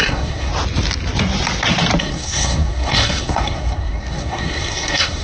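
Irregular light clicks and knocks of black steel sofa-frame bars and fittings being handled and set together.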